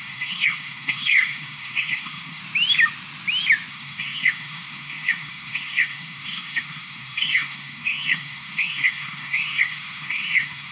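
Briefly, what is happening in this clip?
Golden eagle chick's food-begging calls.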